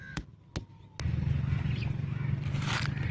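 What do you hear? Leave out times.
Outdoor ambience with birds calling now and then over a steady low hum.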